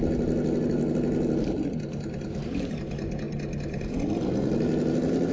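Simulated engine sound from an RC crawler's Sense Dual ESS sound kit, played through its onboard speaker. The steady engine note drops to a lower, quieter idle about one and a half seconds in, then climbs again about three and a half seconds in as throttle comes back on.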